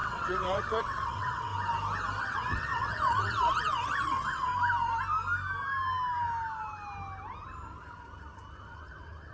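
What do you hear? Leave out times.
Several emergency vehicle sirens sounding at once: overlapping wails rising and falling.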